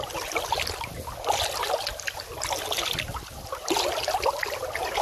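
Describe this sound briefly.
Kayak paddle strokes in calm water.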